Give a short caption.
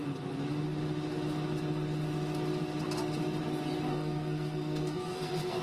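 Steady drone inside the cabin of an Airbus A320 during taxi, from its engines at idle and the cabin air.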